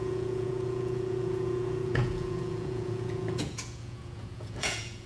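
Electric tyre changer's turntable motor running with a steady hum while the mounting head works the upper bead of an ATV tyre onto the rim. The motor stops about three seconds in. A few sharp knocks follow, the loudest shortly before the end.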